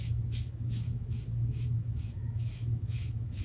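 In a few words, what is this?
safety razor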